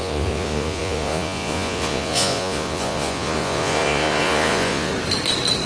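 A few light metallic clinks of tools and brake parts as new brake pads are fitted to a motorcycle, over a steady low background rumble.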